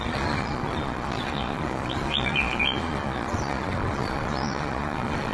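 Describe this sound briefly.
Small birds chirping now and then over a steady rushing background noise.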